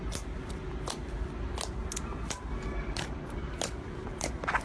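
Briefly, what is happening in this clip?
Slime being stretched, squeezed and kneaded by hand: a soft wet crackling with scattered sharp clicks and pops.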